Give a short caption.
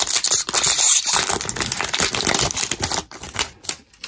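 Foil wrapper of a 2020-21 Upper Deck Series One hockey card pack being torn open and crinkled by hand.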